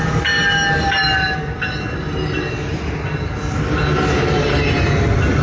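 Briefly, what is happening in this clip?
EXO commuter train's diesel locomotive arriving.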